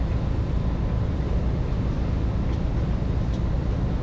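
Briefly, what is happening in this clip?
Vehicle road noise heard from inside the cab while driving: a steady low rumble of engine and tyres.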